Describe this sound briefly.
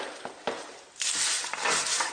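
A wet bristle wheel brush scrubbing a soapy alloy wheel: irregular swishing, rubbing strokes through the foam.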